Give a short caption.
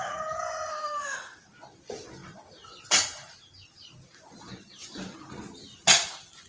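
A hoe striking stony soil.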